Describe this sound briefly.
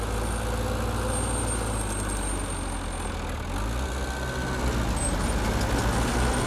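A bulldozer's heavy diesel engine running steadily while working.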